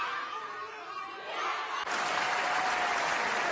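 Audience cheering and shouting. About two seconds in, it switches suddenly to louder, steady applause.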